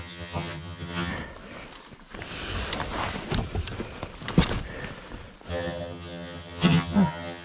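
Rustling in dry leaves and clunks of handling a fallen Yamaha TW200 dirt bike as it is hauled back upright, its engine off. A sharp knock comes about four and a half seconds in, and a louder short sound about six and a half seconds in.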